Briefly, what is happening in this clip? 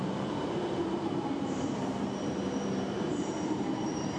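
Tohoku Shinkansen train running at a platform, with a steady loud rolling noise and motor hum.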